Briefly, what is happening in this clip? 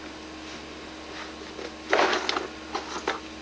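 Rustling and light knocks as things are handled on a closet shelf, in short scattered bursts.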